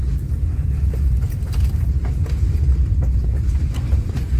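Railway station ambience: a steady low rumble with a few faint clicks and knocks.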